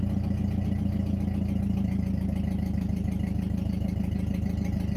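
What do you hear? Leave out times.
Ford 8N tractor's four-cylinder engine idling steadily, with the PTO engaged and driving the Sherman backhoe's hydraulic pump.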